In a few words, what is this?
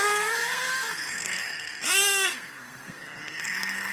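nitro RC car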